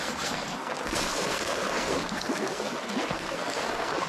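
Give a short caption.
River water running, a steady even rush of current with a faint burble.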